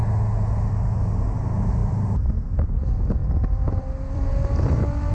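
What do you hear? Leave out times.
Car engines droning steadily at motorway cruising speed.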